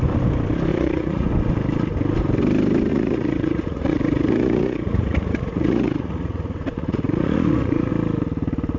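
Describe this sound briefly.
KOVE 450 Rally's single-cylinder engine running on the move on a dirt track, its revs repeatedly rising and falling with the throttle.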